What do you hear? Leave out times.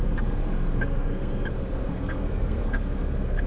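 Hino heavy truck's diesel engine running with a steady low rumble, heard from inside the cab.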